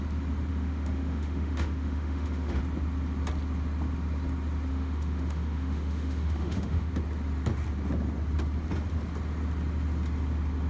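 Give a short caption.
Crane Carrier garbage truck's diesel engine running steadily behind a Leach rear-loader body while the tippers lift and dump carts, with scattered knocks and bangs of plastic carts against the hopper.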